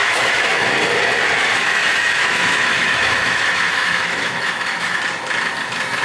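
Trix Express H0 model trains running on the track: a steady mechanical whir of small motors and wheels with a high whine, and a sharp click just after the start, the sound fading over the last couple of seconds.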